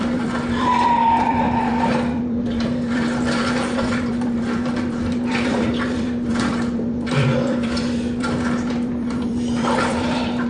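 Homemade cable-and-pulley rig worked through arm-exercise reps: repeated rubbing, swishing strokes of the cable running over the pulley, with a short squeak about half a second in. A steady low hum runs underneath.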